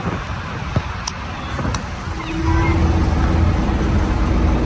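Moving bus heard from inside: engine and road noise, with a few sharp clicks in the first two seconds. About two and a half seconds in, the engine grows louder with a steady drone, as the bus pulls harder.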